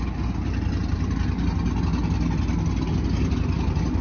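Pickup truck engine running with a steady, loud, low exhaust rumble.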